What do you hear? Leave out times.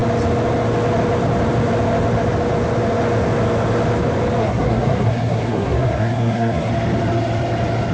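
Caterpillar PM102 cold planer's diesel engine running: a loud, steady drone.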